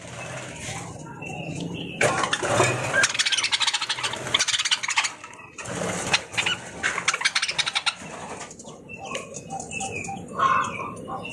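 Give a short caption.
A flock of budgerigars chirping and chattering, with repeated loud rustling bursts in between.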